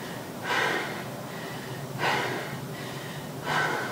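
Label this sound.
breathing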